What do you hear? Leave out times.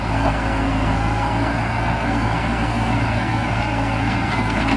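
Case 580D backhoe loader's diesel engine running steadily under hydraulic load while its backhoe arm digs, its pitch shifting slightly as the load changes. A few short sharp knocks.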